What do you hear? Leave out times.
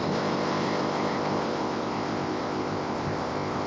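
Water pouring over a small concrete weir into a river: a loud, steady rush of falling water.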